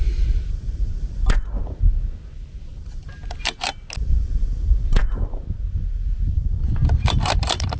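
.22 LR bolt-action rifle firing two shots about three and a half seconds apart, each with a short falling echo. Each shot is followed a couple of seconds later by a quick run of metallic clicks as the bolt is worked to chamber the next round.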